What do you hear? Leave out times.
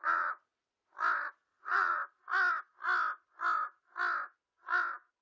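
Large-billed crow calling.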